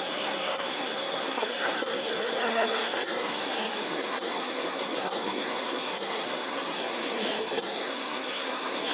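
A steady, high-pitched insect drone, with a short, sharp, very high bird note repeated roughly once a second and a faint low whistle about one and a half to two and a half seconds in.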